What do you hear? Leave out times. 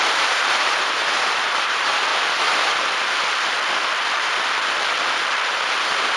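Onboard sound of a Bixler 1.1 RC plane in flight: steady wind rush mixed with the drone of its electric pusher motor and propeller.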